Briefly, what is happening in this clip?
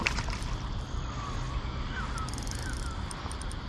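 Low rumble of wind and handling noise on the camera's microphone.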